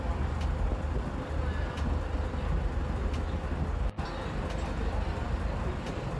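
Steady low rumble of a river boat's engine, with a haze of water and wind noise; a brief cut-out about four seconds in.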